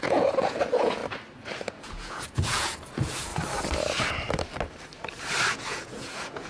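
A sheet of EVA foam traction turf being handled and rubbed against a jet ski's hull as it is positioned and pressed down: irregular rustling and scraping, with a couple of short knocks.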